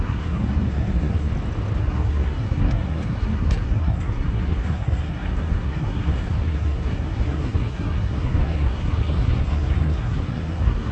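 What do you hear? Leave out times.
Steady low outdoor rumble that rises and falls slightly.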